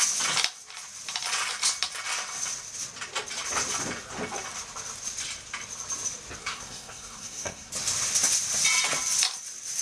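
Hamburger patty sizzling on a grill over a burning wood-gas stove, with a steady hiss and many small crackles and pops. It grows louder briefly at the start and again about seven and a half seconds in.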